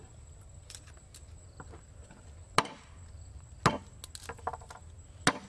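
Cleaver smashing and chopping garlic cloves on a wooden chopping board: a series of sharp, irregularly spaced knocks starting about two and a half seconds in, with a few light clicks before them.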